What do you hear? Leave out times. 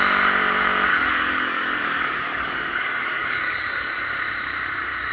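Dirt bike engine running under way on a dirt road, its pitch rising and falling several times as the rider accelerates, shifts and eases off.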